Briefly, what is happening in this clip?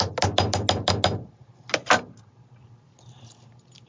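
Hammer tapping a dapping punch into a steel dapping block to dome a copper disc.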